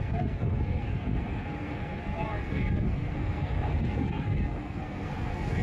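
Steady low rumble of a research ship's working deck at sea, with faint, indistinct voices.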